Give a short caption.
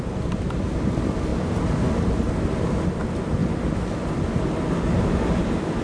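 Wind buffeting the microphone aboard a moving boat: a steady, rumbling rush, mixed with the boat's own running noise and water.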